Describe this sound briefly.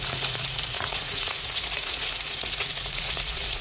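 Small whole fish sizzling in hot oil in a wok: a steady loud hiss with occasional sharp pops of spitting oil.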